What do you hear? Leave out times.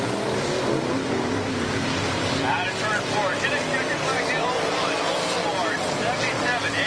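A pack of IMCA Modified dirt-track race cars running at speed, their V8 engines continuous and rising and falling in pitch as they circle the oval.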